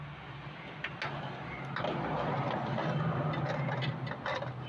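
Plastic brake fluid reservoir being pressed and worked into place on a new brake master cylinder. There are sharp plastic clicks and knocks about a second and two seconds in, then a stretch of rubbing and scraping, over a steady low engine hum.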